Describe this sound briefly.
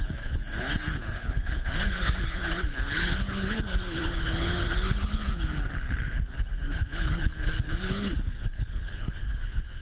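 Dirt bike engine ridden hard, its pitch climbing and dropping again and again as the throttle is opened and closed.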